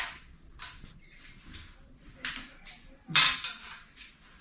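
A spoon scraping and clinking against a metal plate on a metal tray as food is scooped up, in scattered short strokes, the loudest a little past three seconds in.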